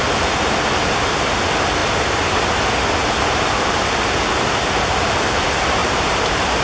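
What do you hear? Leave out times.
A steady, even rushing noise with no bird calls and no other events in it.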